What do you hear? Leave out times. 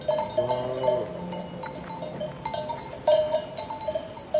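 Sheep bells clanking and ringing irregularly.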